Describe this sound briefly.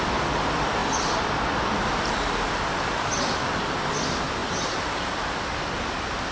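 Steady outdoor background hiss of a built-up street.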